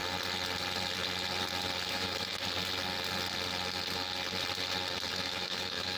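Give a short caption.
Welding arc of an automatic hydraulic-cylinder welding machine, burning continuously on the turning workpiece under a fixed torch: a steady hiss over a steady machine hum.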